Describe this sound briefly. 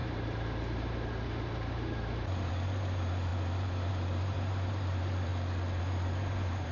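Farm tractor engine running steadily.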